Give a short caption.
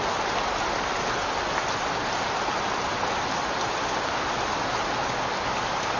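Steady rain falling: an even, unbroken hiss with faint scattered drop ticks.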